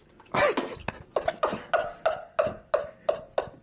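A person laughing hard in rapid, breathy bursts, about three a second, starting about a second in after a single louder burst.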